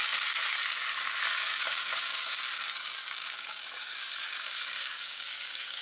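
Thin saru chakli batter sizzling in a hot nonstick frying pan, the sizzle slowly fading a little.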